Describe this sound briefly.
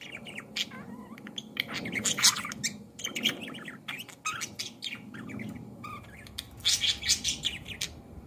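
Budgies chattering: a stream of quick chirps and warbling calls.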